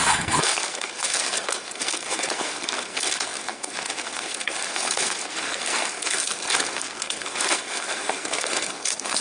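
Dry twigs and thin sticks cracking and rustling as gloved hands work them into a stick nest: an irregular run of small, sharp snaps.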